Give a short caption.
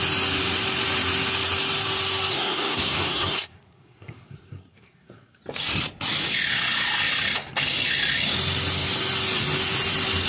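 DeWalt cordless drill boring holes through a wooden door via a metal drill-guide jig.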